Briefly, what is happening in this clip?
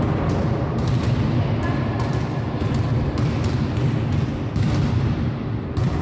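Basketballs being dribbled and a football being kicked on a sports hall's wooden floor: many irregular, overlapping thuds echoing in the large hall.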